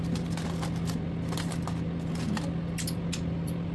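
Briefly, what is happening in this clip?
Aluminium foil crinkling and crackling as a foil parcel holding a grilled mackerel is opened out, with a few light clicks later as it is handled, over a steady low hum.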